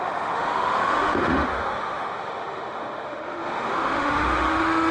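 Electric drill running, its twist bit boring holes into a wooden board. The motor's pitch rises slowly twice, each time ending in a short crunch, about one and a half seconds in and again near the end.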